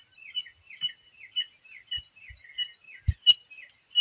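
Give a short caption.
Grey francolin (teetar) calling faintly.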